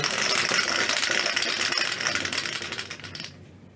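Two dice rattling and tumbling inside a clear plastic dice dome. The rattle fades as the dice settle and stops about three and a half seconds in, landing on a five and a four.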